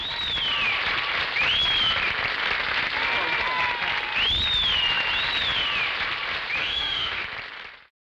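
Audience applauding and cheering, with several high whistles that rise and fall, fading out near the end.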